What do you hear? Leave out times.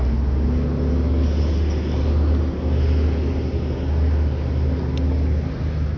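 Wind buffeting the microphone of a camera rigged to a moving bicycle: a steady, low-heavy noise.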